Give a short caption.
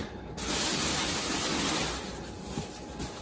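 Rustling handling noise as things are moved about by hand.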